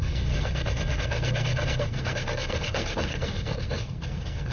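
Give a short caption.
A stiff hand brush scrubbing a brass candle holder in soapy water: fast, continuous wet scratching strokes.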